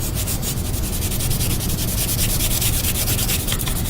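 Coloured pencil shading on paper: quick back-and-forth scratchy strokes as a patch is filled in with brown.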